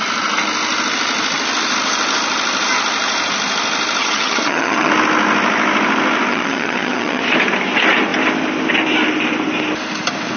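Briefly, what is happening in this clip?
Komatsu PC78US-11 compact hydraulic excavator's diesel engine running steadily as the machine digs and dumps rocky soil.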